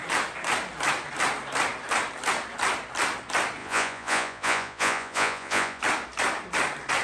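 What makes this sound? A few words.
clapping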